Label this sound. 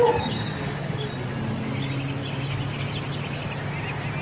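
puppy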